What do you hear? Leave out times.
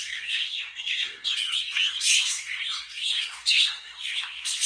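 Budgerigars warbling and chattering in a dense run of rapid chirps, clicks and squawks, with a few short pauses. A few dull thumps come through.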